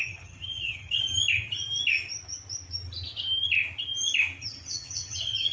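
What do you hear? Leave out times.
A caged prenjak calling.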